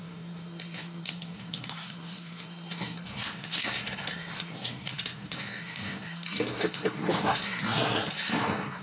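A bulldog and another dog playing tug of war with a rope toy on a wooden floor: scuffling and sharp clicks of claws and jaws, with dog noises that get busier and louder in the second half. A steady low hum runs underneath.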